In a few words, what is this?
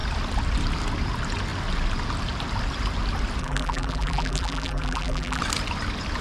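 river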